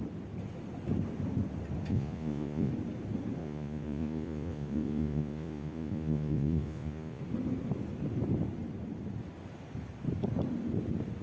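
Wind buffeting the microphone in uneven gusts, a low rumble that rises and falls.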